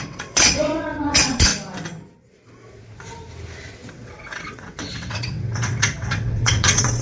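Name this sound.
pipe wrench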